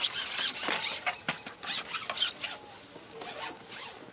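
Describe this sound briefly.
A long carbon fishing pole being handled and shipped back, its sections sliding and rubbing against the hands and the seat box in an irregular scraping.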